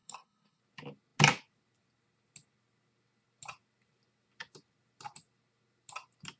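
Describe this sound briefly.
Computer keyboard keys and mouse buttons clicking in an irregular, scattered run.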